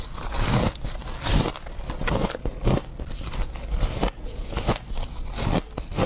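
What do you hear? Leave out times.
Crushed white ice being bitten and chewed close to a clip-on microphone.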